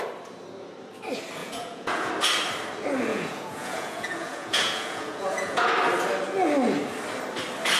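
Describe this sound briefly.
A man grunting and breathing hard as he strains through the last reps of a set of EZ-bar preacher curls.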